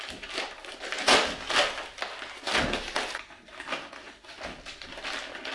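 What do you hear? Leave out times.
Yellow paper wrapping crinkling and tearing as a wrapped package is slit with a knife and pulled open by hand.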